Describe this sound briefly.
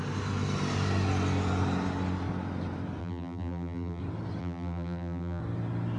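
Heavy lorry's diesel engine running with a steady low drone.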